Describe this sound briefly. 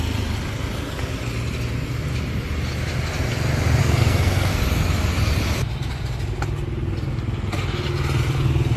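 Motorbike engine running steadily on the move, a low rumble under road and wind hiss.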